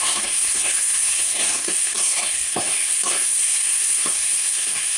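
Chopped onions sizzling in oil in a metal kadai as they are fried until reddish-brown. A metal spatula stirs and scrapes them, with scattered short clicks where it knocks the pan.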